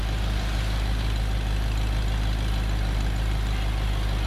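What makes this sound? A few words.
car engine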